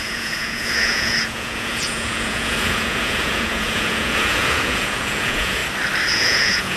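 Jet ski engine running at steady cruising speed over a rush of wind and water spray, its pitch easing slightly near the end.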